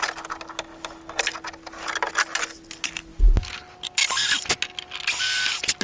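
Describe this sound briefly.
Hands handling small parts and wiring inside a model jet's fuselage.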